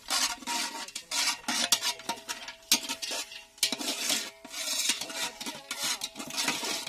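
Flat steel spatula stirring cashews and peanuts frying in a large aluminium pot, with quick, irregular scrapes and clinks of metal on metal.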